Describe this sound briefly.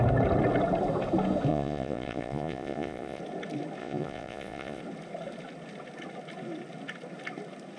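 Underwater ambience.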